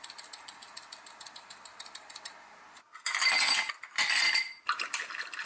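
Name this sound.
ice cubes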